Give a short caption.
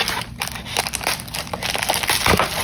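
Crumpled brown kraft packing paper crinkling and rustling as it is pulled out of a cardboard shipping box, with bits of cardboard tearing. The crackling is continuous and irregular, with many sharp crackles throughout.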